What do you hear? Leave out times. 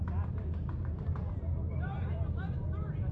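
Softball players' distant shouts and chatter across the field over a steady low rumble.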